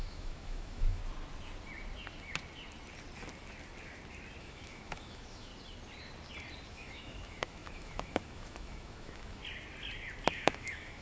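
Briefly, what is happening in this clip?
Songbirds calling in a forest: short chattering phrases repeated in bouts with gaps between them, over a faint background with scattered sharp ticks.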